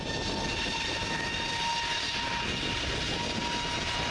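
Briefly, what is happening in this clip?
Airbus A320neo's CFM LEAP-1A turbofans at takeoff thrust during the takeoff roll: a loud steady jet rush with a clear fan whine.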